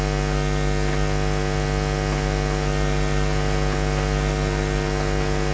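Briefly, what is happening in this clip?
Steady electrical mains hum: a low, unchanging buzz with a ladder of evenly spaced higher tones above it.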